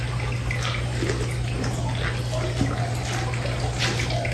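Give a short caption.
Amur tiger eating raw meat, chewing and licking: faint, scattered wet clicks over a steady low hum.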